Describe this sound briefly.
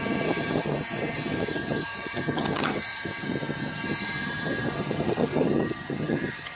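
Handheld electric heat gun running steadily, its blower giving a thin, even whine, used to melt plastic filler into holes in a polyethylene kayak deck. Irregular rustling sits underneath.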